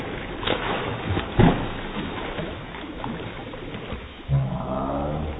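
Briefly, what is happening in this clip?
Water splashing as a young child kicks and paddles across a swimming pool.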